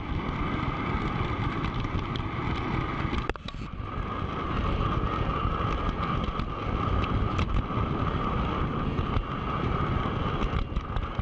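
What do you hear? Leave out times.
O scale model train rolling along the layout's track, heard from a camera riding on the train.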